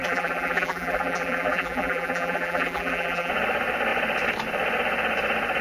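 Steady hiss of receiver noise from a Yaesu FT-857D's speaker in lower-sideband mode on 40 meters, cut off above about 3 kHz, with a few faint clicks at irregular intervals. The noise comes from the MFJ-212 Matchmaker and is heard while the magnetic loop's capacitor is tuned for the meter to drop.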